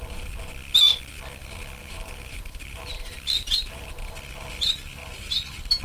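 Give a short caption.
Rosy-faced lovebirds chirping: scattered short, sharp, high chirps.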